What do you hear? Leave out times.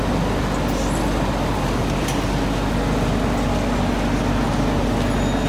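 Steady mechanical hum with background noise, and a few faint clicks.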